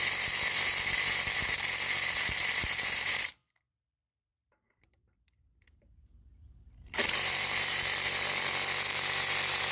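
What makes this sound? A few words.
impact driver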